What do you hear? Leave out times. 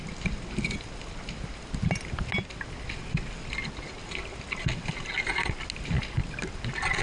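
Underwater sound through an action camera's housing during a spearfishing dive: scattered clicks and dull knocks.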